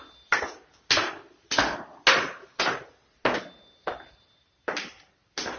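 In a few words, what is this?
footsteps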